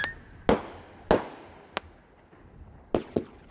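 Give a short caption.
World Class 'Say What???' consumer firework cake firing its shots: a string of sharp bangs.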